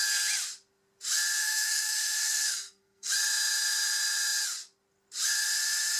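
Small high-speed electric motor and metal gearbox of a Huina 580 RC excavator's bucket drive, running the bucket closed and open in turn. It makes four separate runs of about a second and a half, each a steady high whine that starts and stops abruptly.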